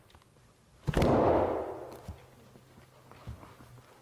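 A single loud slam about a second in, dying away in the church's reverberation over about a second, with a smaller knock near the end. In a Good Friday Tenebrae service this is the strepitus, the loud noise that marks Christ's death.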